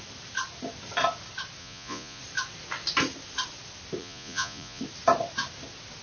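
Spatula scraping and tapping against a stainless steel mixing bowl as chunks of potato and vegetables slide into a glass baking dish: light, irregular clicks and taps, some with a brief metallic ring.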